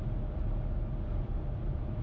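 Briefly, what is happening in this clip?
A car driving at highway speed: steady low road and tyre rumble with a faint steady hum.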